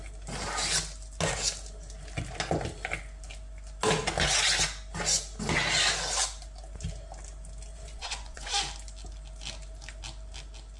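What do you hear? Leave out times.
Metal spoon stirring and scraping mashed potatoes in a Silit stainless steel pot, clinking against the pot's sides.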